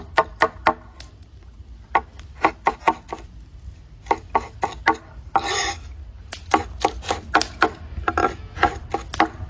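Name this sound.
knife chopping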